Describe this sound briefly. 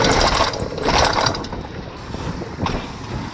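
Mountain bike rolling fast over paving stones, heard from the bike itself: tyre noise, chain and frame rattle and wind on the camera microphone.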